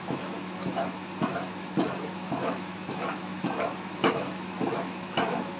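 Wooden spoon stirring thick, nearly finished haleem in a metal pot: irregular soft knocks and scrapes, about two a second, over a low steady hum.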